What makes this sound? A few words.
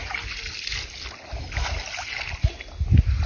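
water splashing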